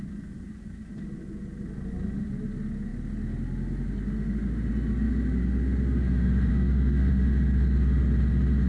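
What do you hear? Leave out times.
Ursus C-355 tractor's four-cylinder diesel engine running hard under load while pulling a two-furrow plough through heavy ground, heard from inside the cab.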